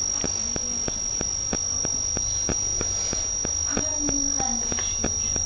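Cricket trilling steadily on one high pitch, with a run of faint ticks and a brief faint voice about four seconds in.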